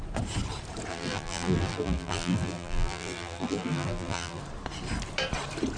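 Raw lobster chunks scraped off a paper plate with a spatula and dropped into a hot skillet of butter and garlic: wet scraping and soft slapping, with light frying in the pan and a few sharp taps of the spatula against plate and pan, the loudest about two seconds in and near the end.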